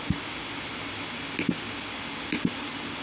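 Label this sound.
mouse click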